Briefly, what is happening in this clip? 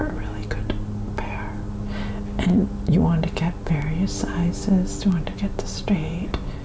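A woman speaking softly, close to a whisper.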